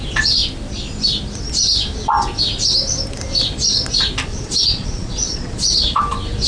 Luttons, UK - down the drainpipe ...
down the drainpipe ... droplets recorded at the bottom of a downpipe ... single lavalier mic blu tacked to a biro placed across the grating ... background noise ... bird calls from collared dove ... blackbird ... house sparrow ... wren ...
Malton, UK, 6 June